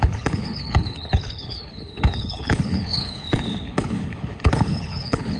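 Aerial firework shells bursting in a rapid, irregular run of sharp bangs, more than a dozen, with high whistles sliding slowly down in pitch between them.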